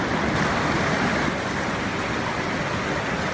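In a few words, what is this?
stream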